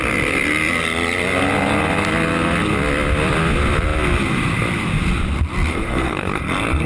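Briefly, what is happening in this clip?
Motocross bike engine heard from the rider's helmet, revving up and down again and again as it is ridden hard, with brief drops where the throttle is chopped.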